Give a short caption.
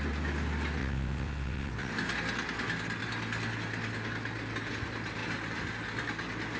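Mini crawler bulldozer's engine running steadily as it pushes dirt with its blade.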